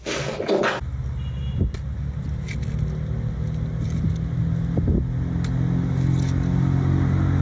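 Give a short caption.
Industrial twin-shaft shredder tearing into a metal gas cylinder.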